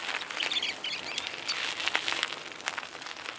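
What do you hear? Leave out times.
Bicycle tyres rolling over a gravel path: a steady crunching crackle of small stones under the wheels that swells louder and fades back several times.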